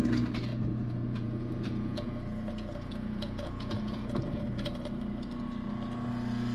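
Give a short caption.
Kitchen garbage disposal motor running with a steady hum while it churns a foaming cleaner packet and a trickle of hot water.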